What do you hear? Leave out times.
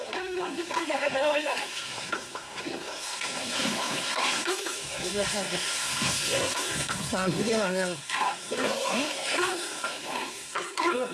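Long metal ladle stirring and scraping inside a large metal degh cooking pot, with the contents sizzling in ghee, and repeated scrapes and knocks of the ladle against the pot.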